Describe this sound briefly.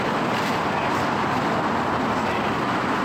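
Steady road traffic passing close by on a busy multi-lane road, its tyre noise swelling and ebbing as vehicles go past.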